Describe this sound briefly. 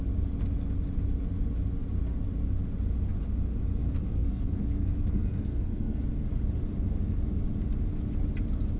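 Steady engine and road rumble heard inside a moving pickup truck's cab, with a low hum whose pitch shifts slightly.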